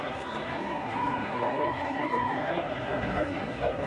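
Parade crowd talking and chattering, with many voices overlapping. A single high note is held steadily for about two and a half seconds in the middle.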